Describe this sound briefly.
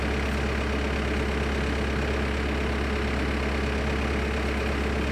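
Backhoe's diesel engine idling steadily.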